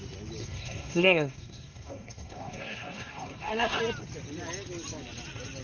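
A herd of Teddy goats bleating: several separate quavering bleats, the loudest about a second in and others between about two and a half and four and a half seconds in.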